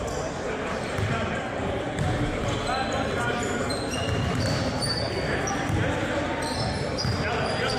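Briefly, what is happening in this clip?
A basketball being dribbled and bouncing on a hardwood gym floor, with players' indistinct voices echoing in the large hall.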